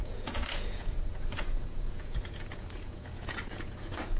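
Small plastic and metal parts of a toy train locomotive's motor truck clicking and tapping as they are handled and fitted together by hand, in a few scattered sharp clicks.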